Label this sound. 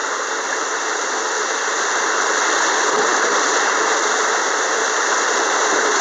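river rapids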